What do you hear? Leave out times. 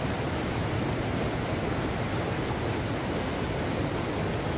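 River rapids rushing over and between rock chutes.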